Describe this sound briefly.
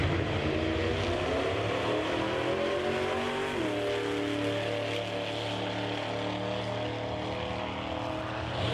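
Supercharged engine of an Outlaw Anglia drag car revving hard.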